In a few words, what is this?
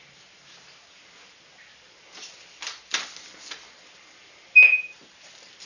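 barcode scanner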